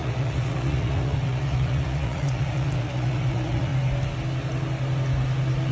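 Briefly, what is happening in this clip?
A steady low hum, like a running fan or appliance, that goes on unchanged throughout.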